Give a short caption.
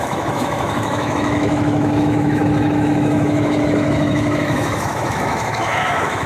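A truck's engine running, heard from inside the cab while driving through floodwater in rain, over a steady rushing noise.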